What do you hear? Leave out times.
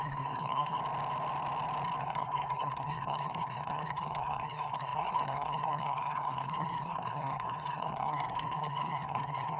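Car driving, heard from inside the cabin: a loud, unchanging drone with a steady hum over a low engine rumble.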